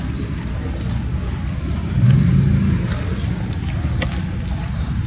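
Low steady rumble that swells for about a second halfway through, with a few sharp clicks over it and a steady high-pitched hiss above.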